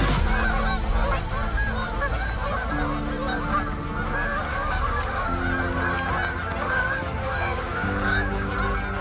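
A large flock of Canada geese honking in flight overhead: many calls overlapping into a continuous clamour.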